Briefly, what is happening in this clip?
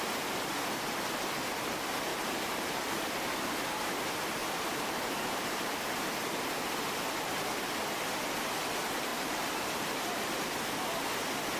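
Steady rushing of a large whitewater rapid, heavy river water churning around big boulders.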